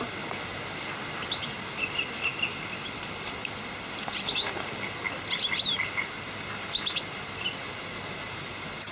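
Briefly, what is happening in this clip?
Small birds chirping and calling among the reeds.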